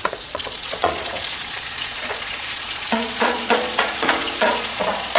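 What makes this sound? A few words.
frying meat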